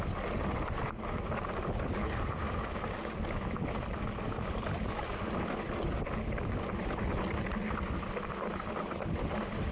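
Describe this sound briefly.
Wind buffeting the microphone of a mountain bike descending a dirt singletrack, over the rumble of the tyres on the ground and rattling of the bike, with a few sharp clicks from bumps.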